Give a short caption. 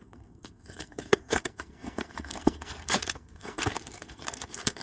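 Biscuit packaging being torn open and crinkled by hand.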